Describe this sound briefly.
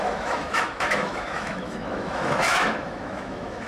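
Skateboard wheels rolling on the concrete of an empty pool bowl, swelling louder several times as the board carves up and down the walls.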